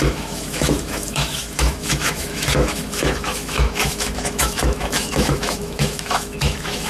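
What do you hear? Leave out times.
Metal fork mashing and stirring wet cornbread dressing in a stainless steel mixing bowl.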